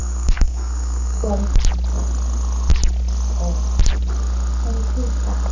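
Steady low electrical mains hum on a home-video soundtrack, broken four times by sharp double clicks about a second apart.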